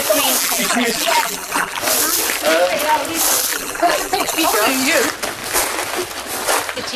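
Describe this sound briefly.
Indistinct chatter of a group of adults and children talking over one another, with no single clear voice.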